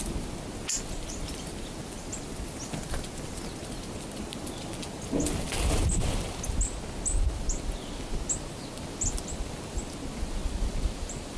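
Small songbirds at a seed-covered ledge: a couple of sharp clicks near the start, a brief rush of wing flaps about five and a half seconds in as the birds flush off, then a series of short high chirps.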